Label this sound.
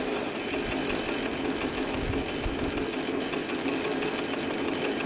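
kart engine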